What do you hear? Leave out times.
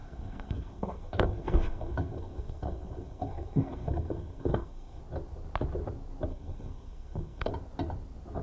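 Pliers and fittings under a bathroom sink being handled.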